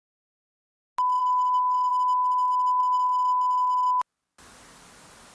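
Broadcast line-up test tone played over a test card: one steady, pure beep at a single pitch, held for about three seconds. It starts about a second in and cuts off sharply.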